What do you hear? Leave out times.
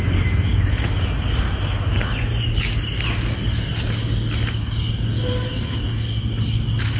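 Steady insect chirring at two constant high pitches over a low steady rumble, with scattered light clicks and rustles.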